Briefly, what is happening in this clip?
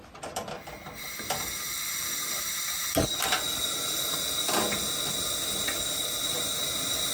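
Water poured from a plastic jug into a metal cookpot, in two long pours.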